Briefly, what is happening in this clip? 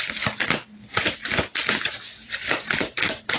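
A deck of tarot cards being shuffled by hand.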